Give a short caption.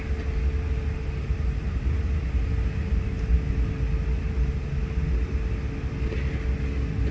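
Steady low mechanical rumble with a constant mid-pitched hum, and a few faint clicks.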